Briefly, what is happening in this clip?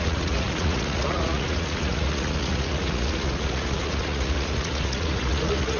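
Carrot-and-raisin zirvak for Uzbek pilaf simmering in oil and broth in a large kazan: a steady bubbling hiss with a low rumble underneath.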